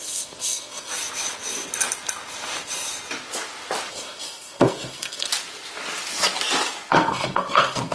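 Handling of wooden workshop pieces: light rustling, scraping and small taps, then a cluster of louder knocks late on as a wooden router jig with its router is set onto the workbench.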